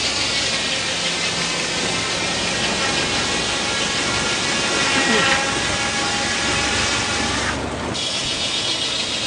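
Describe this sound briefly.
Large circular blade of an antique sawmill ripping through a log lengthwise, a loud steady whine of the saw in the wood.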